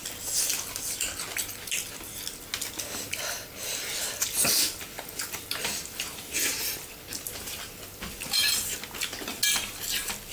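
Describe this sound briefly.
Two people eating salad at close range: soft chewing and mouth noises, with scattered sharp clicks and light clinks of hands and utensils against plates and bowls.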